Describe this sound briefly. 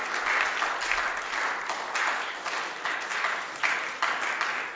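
Pupils applauding in a school hall, many hands clapping together.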